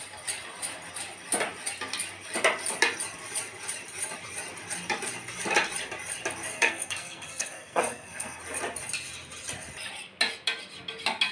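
Wire whisk beating milk in a stainless steel saucepan, its wires clinking and scraping against the metal sides and bottom in quick, irregular strokes, dissolving granulated sugar in the hot milk.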